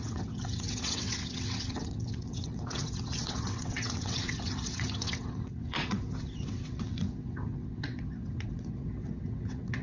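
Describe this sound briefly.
Soap-soaked sponge squeezed by hand, with wet, crackling squelches of foam and liquid. Faint crackles and a few clicks come first.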